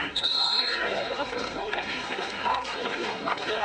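Match sound from a football stadium: several voices shouting over one another, with a referee's whistle blown once briefly about half a second in.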